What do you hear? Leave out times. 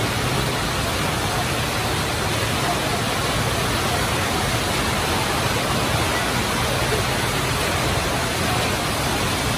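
Very heavy rain pouring down onto a flooded street, a steady dense hiss.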